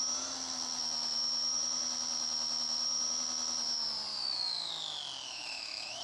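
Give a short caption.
Electric RC car's motor and gear drivetrain whining at speed.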